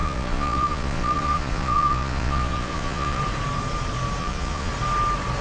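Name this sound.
backup alarm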